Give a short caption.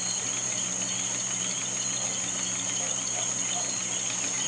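York Bolton model mill engine running steadily on compressed air, its exhaust beating in a fast, even rhythm, with a steady high whine above it.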